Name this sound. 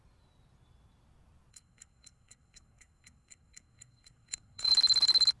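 alarm clock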